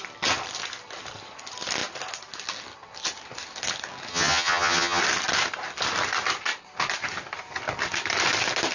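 Plastic wrapping crinkling and rustling as it is pulled and crumpled off a large lollipop-shaped toy package. It comes in irregular bouts, loudest about four and a half and eight and a half seconds in.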